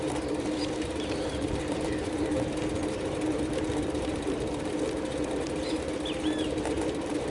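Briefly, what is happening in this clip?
Bicycle rolling along an asphalt road: a steady mechanical hum with road noise that holds at an even pitch and level throughout.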